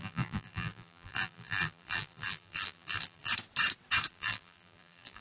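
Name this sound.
clutch pedal switch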